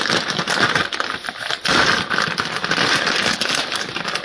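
Foil-lined plastic instant-noodle packet crinkling and crackling as hands tear it open and pull the wrapper apart, with one sharp, much louder crackle about two seconds in.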